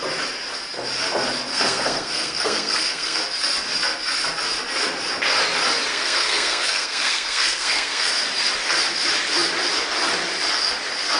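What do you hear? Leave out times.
Steady abrasive rubbing on a surface.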